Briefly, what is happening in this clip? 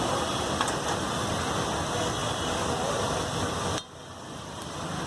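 Eggs and oily masala sizzling on a large flat iron griddle: a steady frying hiss.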